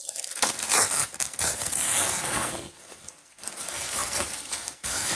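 White tissue paper rustling and crinkling as a wrapped parcel is unfolded by hand. It comes in three bursts of handling, the longest in the first half.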